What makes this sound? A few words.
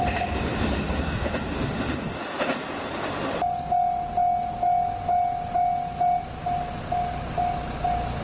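level crossing bell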